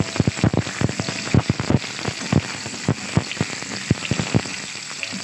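Whole boiled potatoes frying in hot oil in an aluminium kadai, turned with a metal spatula: a steady sizzle with frequent sharp, irregular crackles and pops of spitting oil.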